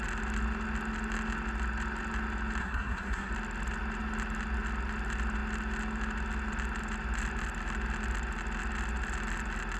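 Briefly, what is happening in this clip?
Motorcycle engine running steadily at cruising speed on a snowy gravel road, with heavy wind rumble on the microphone.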